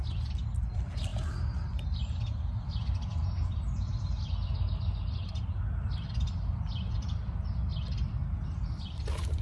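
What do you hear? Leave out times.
Outdoor ambience: a steady low rumble.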